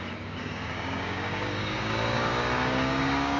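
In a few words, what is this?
motorcycle engine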